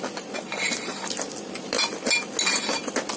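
Metal cutlery scraping and clinking against a ceramic plate in short, irregular clicks as the last of the food is gathered up. A brief louder low sound comes near the end.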